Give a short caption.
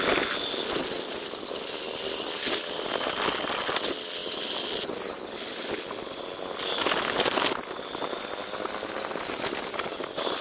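Honda motorcycle running at road speed while being ridden, its engine hum under a steady rush of air and road noise. The sound changes abruptly a few times.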